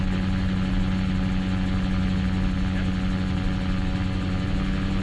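Gyroplane in flight heard from inside its cockpit: the engine and propeller run at a steady pitch, a constant drone under a rush of wind noise.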